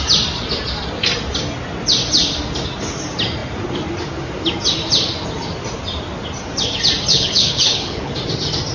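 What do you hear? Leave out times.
A bird calling over and over.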